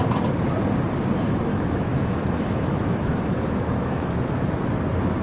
Sabado Tarde Rd, Goleta, CA, USA - Sabado at Night
Recording taken at night on Sabado Tarde Road. Crickets and some sort of bird can be heard as well as the street activity such as bicyclists riding by.
Santa Barbara County, California, USA, 22 October 2019